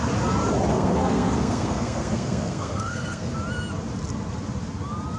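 Steady outdoor background rumble that swells about a second in, with four short chirped calls that each rise and then fall in pitch.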